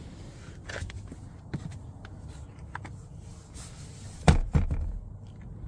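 Rear centre armrest of a Lexus ES350's back seat folded down, landing with a double thump about two-thirds of the way in. Small clicks and rubbing from handling come before and after it.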